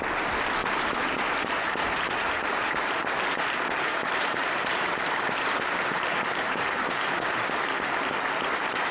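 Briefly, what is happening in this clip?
A chamber of parliamentarians applauding steadily after a speech.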